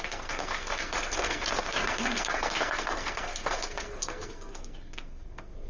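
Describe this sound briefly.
An audience of young children applauding.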